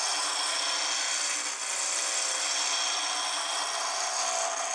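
Spindle roughing gouge cutting a spinning pine blank on a Record Power Coronet Regent wood lathe running at about 2000 rpm: a steady, continuous hiss of shavings being taken off, with the lathe's hum beneath it.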